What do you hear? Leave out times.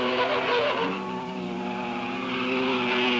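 Engines of racing sports cars running at speed through a corner, several steady engine notes at different pitches overlapping.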